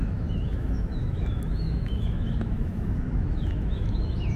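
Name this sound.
crow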